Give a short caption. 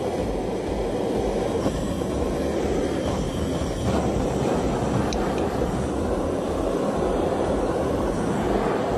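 Handheld butane gas torch burning steadily, a constant rushing noise of the flame as it is played over a wooden hammer handle to scorch it.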